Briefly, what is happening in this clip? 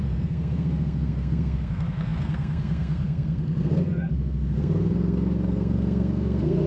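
ATV engine running close by, its pitch rising and falling repeatedly as the throttle is worked. Scattered knocks and clatter run through it.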